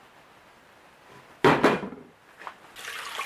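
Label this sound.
splash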